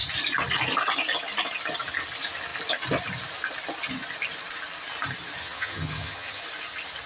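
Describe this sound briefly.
Frozen bitter gourd (karela) slices sizzling in hot oil in a frying pan.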